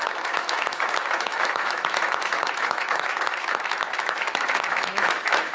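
Audience applauding: many people clapping in a dense, steady patter.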